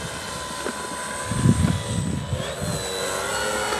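Electric radio-controlled model plane flying past, its motor and propeller making a steady whine that rises in pitch a little before the middle. Brief low rumbling bumps about one and a half seconds in are the loudest moment.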